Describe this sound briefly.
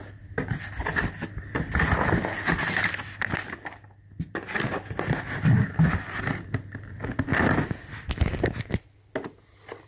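Hands unboxing a parcel: packing tape tearing, cardboard flaps and boxes scraping and knocking in irregular bursts.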